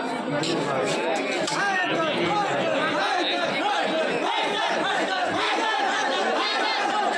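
A large crowd of men chattering and calling out all at once, a steady dense hubbub of many overlapping voices.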